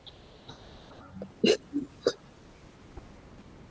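Three short, sharp vocal sounds from a person in quick succession about halfway through, the first the loudest, heard over a video-call microphone against quiet room tone.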